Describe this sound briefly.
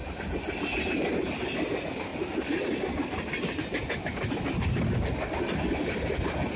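Freight train of tank cars, covered hoppers and boxcars rolling past close by: a steady rumble of steel wheels on rail, with wheels clicking over rail joints.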